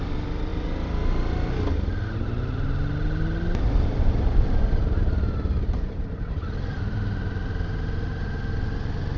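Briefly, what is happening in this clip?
Motorcycle engine running under way, its pitch rising and dropping back again and again as the rider accelerates and changes gear on a winding climb, over a heavy low rumble.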